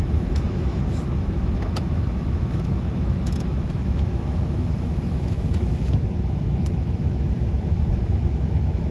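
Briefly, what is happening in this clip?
Steady low road and engine rumble inside the cabin of a moving vehicle driving at steady speed.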